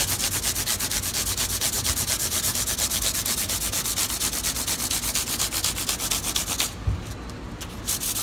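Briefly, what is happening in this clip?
400-grit sandpaper on a sanding block rubbing back and forth in quick, rhythmic strokes along the edge of a guitar fretboard, rounding off the square edges of the fret ends.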